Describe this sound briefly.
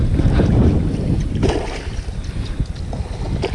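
Wind buffeting the microphone and water slapping against a plastic kayak's hull, with light knocks from handling a fishing rod and reel.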